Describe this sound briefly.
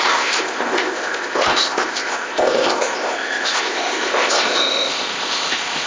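Car assembly line machinery and industrial robots running with a steady mechanical noise, broken by about half a dozen sharp knocks and clanks.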